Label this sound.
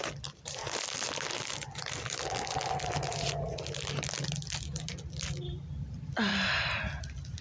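snack wrapper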